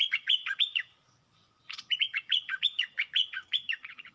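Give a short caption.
Bulbuls singing at each other.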